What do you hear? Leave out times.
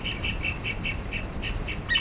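Pale-legged hornero (casaca-de-couro-amarelo) calling.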